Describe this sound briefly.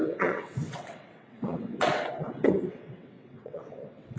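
A person coughing several times in short, harsh bursts.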